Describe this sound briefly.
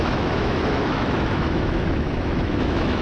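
A 2003 Yamaha XT225's air-cooled single-cylinder four-stroke engine running while the bike is ridden.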